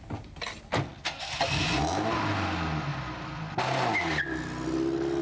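A car door shuts with a few sharp knocks, then a car engine runs up and revs, its pitch rising and falling as the car pulls away.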